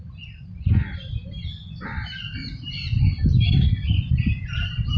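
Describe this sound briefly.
Many birds chirping and calling without pause, a busy chorus of short high calls.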